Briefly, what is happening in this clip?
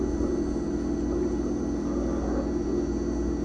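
Steady low hum of room tone, unchanging throughout.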